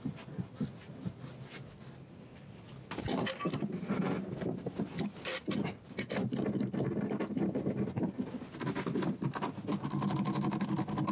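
Glue roller rolling along a board edge, softly at first. Then, from about two and a half seconds in, a louder run of clattering and knocking from steel bar clamps being set across a glued-up wooden panel and tightened, with some metallic ringing near the end.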